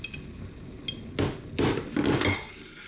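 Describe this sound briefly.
A metal spoon clinking and scraping against a glass jar and a saucepan while coffee is spooned and mixed.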